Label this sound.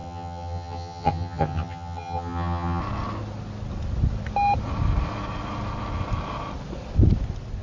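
treat dispenser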